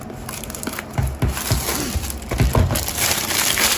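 Plastic shrink-wrap being torn and peeled off a trading-card booster display box, crinkling irregularly from about a second in.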